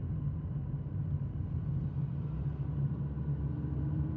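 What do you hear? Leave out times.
Car driving slowly along a road, heard from inside: a steady low rumble of engine and tyre noise.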